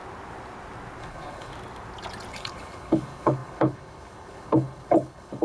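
A run of hollow knocks on a water storage tank, about eight in groups starting about halfway through, as a makeshift plug is worked into its leaking outlet. Beneath them runs a steady rush of water.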